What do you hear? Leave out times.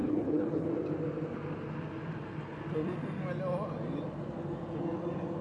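A motor vehicle's engine running steadily.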